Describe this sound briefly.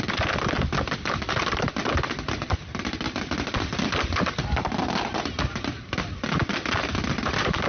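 Fireworks display firing a rapid, continuous barrage: shells and low-level fireworks bursting one after another with dense crackling, with only a few brief lulls.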